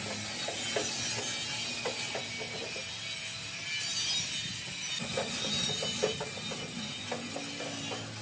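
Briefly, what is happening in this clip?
Dry moulding sand poured and sprinkled onto a sand-casting mould: a steady hiss dense with small, rapid clicks and clinks, with a few sharper knocks.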